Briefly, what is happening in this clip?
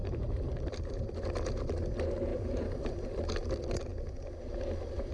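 Hardtail mountain bike rolling over a loose gravel dirt track: a steady rumble of tyres and wind buffeting the handlebar-mounted microphone, with scattered clicks and rattles from the bike over the stones.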